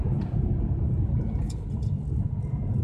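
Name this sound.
car engine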